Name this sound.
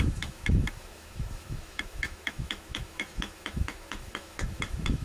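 hammer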